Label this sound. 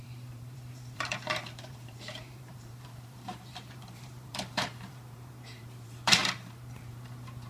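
plastic toys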